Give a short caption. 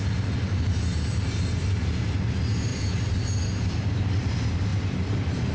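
Double-stack intermodal freight cars rolling past: a steady loud rumble of steel wheels on rail, with clicks at the joints and now and then a short high wheel squeal.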